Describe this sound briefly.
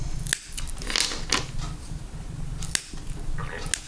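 Hand-held glass cutter scoring and snapping small strips of mosaic glass: a string of sharp clicks and snaps at irregular intervals, over a low steady background hum.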